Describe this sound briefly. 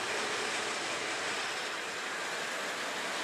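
An ET41 twin-section electric locomotive running light past at close range, with no wagons: a steady rushing noise of wheels and running gear on the rails.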